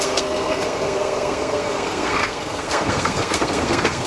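Case IH JX110 tractor's diesel engine running steadily while it works its front loader.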